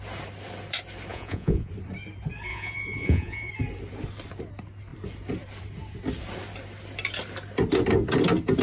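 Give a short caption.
A metal spanner clinks and scrapes on the brass nut of a braided flexible hose as it is tightened onto the threaded plastic inlet tail of a toilet cistern.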